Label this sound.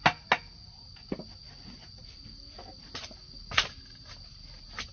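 knocking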